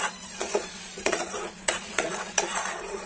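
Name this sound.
spoon stirring pot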